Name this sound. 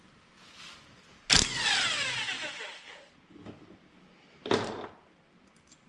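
impact wrench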